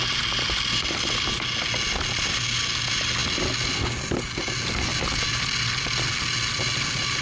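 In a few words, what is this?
toy train motor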